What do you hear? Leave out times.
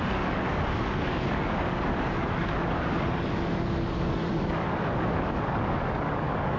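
Sea-Doo personal watercraft engine running at low cruising speed under a steady rush of noise, its note stepping up and down a few times as the throttle changes.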